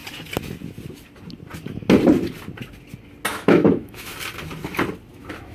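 Cardboard box and plastic-wrapped griddle parts being handled during unpacking: rustling and scraping, with two louder knocks about two and three and a half seconds in.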